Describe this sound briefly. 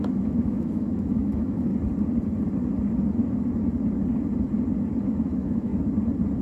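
Metal-melting furnace burner roaring steadily.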